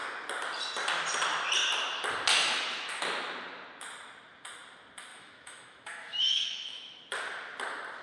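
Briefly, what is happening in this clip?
Table tennis ball being hit back and forth, clicking sharply off the rackets and the table in quick trains, with a short echo after each hit.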